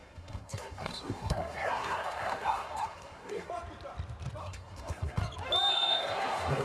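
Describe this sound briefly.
Volleyball rally in an indoor arena: the serve and sharp hits of the ball, with players' shouts.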